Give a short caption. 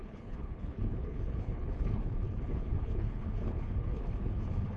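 Wind rushing over a bicycle-mounted action camera's microphone, with the bike's tyres rumbling on cracked asphalt while riding.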